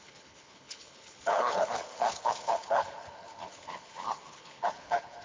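Domestic goose calling in a run of about a dozen short honks, starting about a second in, the first the loudest.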